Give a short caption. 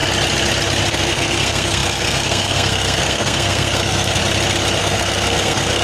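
Massey Ferguson tractor's diesel engine running steadily under load, driving two tube-well pumps, with water gushing from the delivery pipes into a concrete tank.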